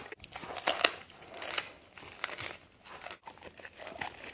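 Siberian husky gnawing and licking a frozen raw chicken quarter on a plastic dog-food bag, the bag crinkling under its mouth and paws with irregular crunches and clicks.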